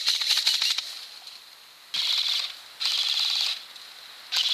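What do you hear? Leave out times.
Airsoft electric guns (AEGs) firing on full auto, a rapid mechanical rattle of the gearbox cycling.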